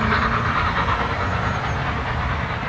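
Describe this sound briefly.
Steam-hauled passenger train running past and away.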